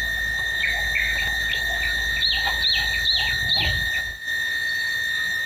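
Birds chirping in a run of short high calls, the clearest four evenly spaced about half a second apart near the middle, over a steady high-pitched drone. A low rumble underneath cuts off suddenly about two-thirds of the way through.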